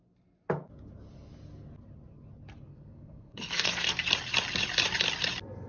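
Metal wire whisk beating an egg into oil in a plastic bowl: a fast, scratchy rattle of rapid strokes for about two seconds that stops abruptly. A single sharp click comes about half a second in.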